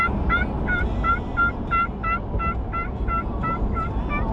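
A turkey call worked in a steady run of about fourteen short yelps, roughly three a second, each note dropping in pitch, over the low road rumble inside a moving truck's cab.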